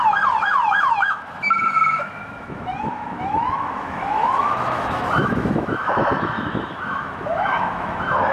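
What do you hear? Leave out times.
Police car sirens switching between a slow rising wail and a fast yelp, with short steady blaring horn tones in between, over street traffic.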